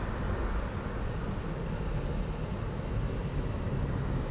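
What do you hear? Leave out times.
Street traffic on a city road heard while riding a bicycle: a steady low rumble with motorbikes and cars passing.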